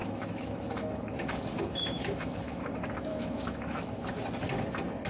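Cooked penne being stirred and folded into a thick cheese sauce in a frying pan: a continuous run of soft, wet clicks and scrapes.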